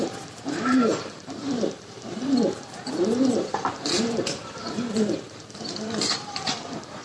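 Dove cooing softly: a steady run of low, rounded coos, a little more than one a second. A couple of faint sharp clicks come about halfway through and near the end.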